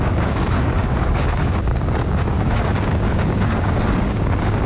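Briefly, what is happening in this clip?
Loud, steady wind noise on the microphone of a camera mounted on a bagger motorcycle riding at highway speed, with the motorcycle's engine and road noise underneath.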